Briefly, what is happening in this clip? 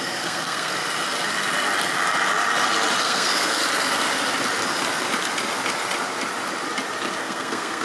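Model railway train running on its track.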